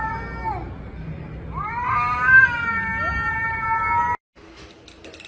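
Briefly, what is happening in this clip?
Cat yowling at another cat in a face-to-face standoff: two long, drawn-out yowls that waver up and down in pitch, with a short pause between them.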